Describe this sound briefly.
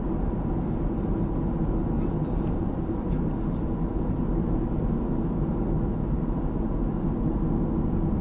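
Steady road and engine noise inside a Honda car's cabin cruising at motorway speed.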